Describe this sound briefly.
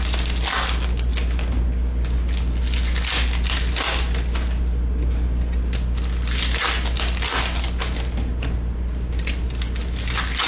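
Foil trading-card pack wrappers being crinkled and torn open by hand.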